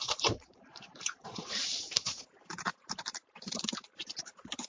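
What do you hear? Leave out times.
Chef's knife filleting a whole salmon: the blade scrapes and crunches along the backbone and rib bones in short, irregular strokes, with many sharp clicks in between.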